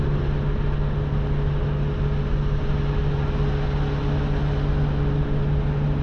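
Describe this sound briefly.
Pontiac GTO's naturally aspirated 402-cubic-inch stroker V8 heard from inside the cabin at a steady freeway cruise. Its steady low drone holds the same pitch throughout, over tyre and road noise.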